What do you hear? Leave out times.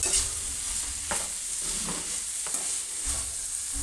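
A metal slotted spoon scrapes and knocks in a metal kadhai, stirring roti strips into sautéed vegetables.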